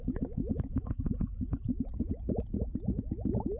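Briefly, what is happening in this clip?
Plastic drink bottle being filled under water in a creek, heard through an underwater camera: a fast run of glugs and gurgles as air bubbles out of the bottle.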